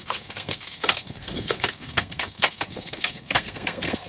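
A freshly caught bluefish flopping on the boat deck: a rapid, irregular run of slaps and knocks, several a second.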